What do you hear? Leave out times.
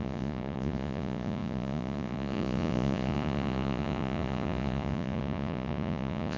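Inside a NABI 416.15 transit bus, its Caterpillar C13 ACERT diesel idles steadily at a stop.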